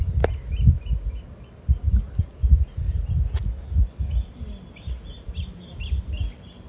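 A bird chirping over and over, short high calls a few times a second, over irregular low rumbling and a sharp click about half a second in.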